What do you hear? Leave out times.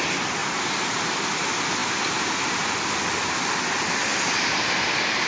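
A river of rushing water running over rocks: a steady hiss that holds throughout.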